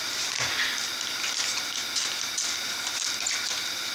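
Glossy chrome baseball cards being flipped through by hand and dealt onto a stack: a scatter of faint, irregular ticks and light card-on-card slaps.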